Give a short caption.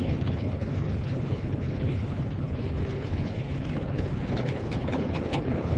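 Truck cab noise while driving: the diesel engine runs steadily under the hiss of tyres on a wet road.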